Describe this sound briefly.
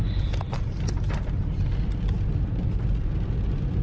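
Inside a moving car in pouring rain: steady low road and engine rumble with rain pattering and clicking on the windscreen and roof.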